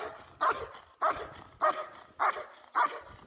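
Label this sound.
dog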